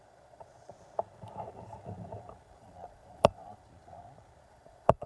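Soft scraping of a hair razor drawn in short strokes through wet hair, with a few sharp clicks, the loudest about three and a half and five seconds in.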